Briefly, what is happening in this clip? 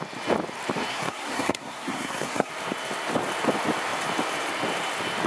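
Wind buffeting the microphone in irregular gusts over the steady rush of a distant Airbus A320 airliner's jet engines on approach.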